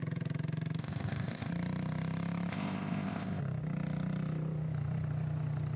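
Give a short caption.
Honda Grom's single-cylinder engine running through a nearly straight-piped exhaust (silencer removed, outlet only narrowed) while riding, the note rising and falling repeatedly with the throttle. A loud, poppy exhaust sound.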